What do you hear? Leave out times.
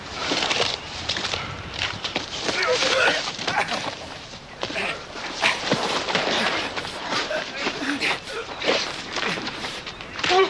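Two men fistfighting on dry dirt: scuffling and scraping of feet and bodies, with short grunts.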